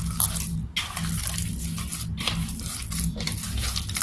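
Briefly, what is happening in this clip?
Hands kneading soft, sticky bread dough in a metal bowl: irregular squishing and tearing sounds as the dough is pressed, pulled and folded. A steady low hum runs underneath.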